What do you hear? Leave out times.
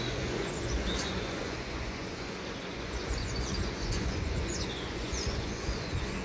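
Outdoor ambience: small birds chirping on and off over a steady low background rumble.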